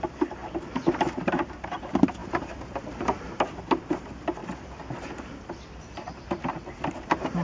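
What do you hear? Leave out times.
Goats' hooves clattering and knocking on a wooden table and a plank ramp: irregular runs of sharp taps and thumps as they climb and scramble.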